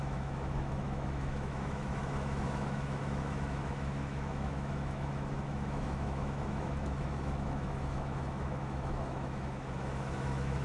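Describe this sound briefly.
Stock exhaust of an Isuzu KB300's 3.0-litre four-cylinder turbo diesel, heard from under the pickup while driving: a steady engine drone over road rumble.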